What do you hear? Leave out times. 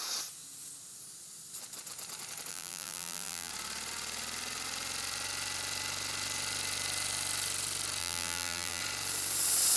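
Vacuum cleaner motor starting up, its whine rising in pitch.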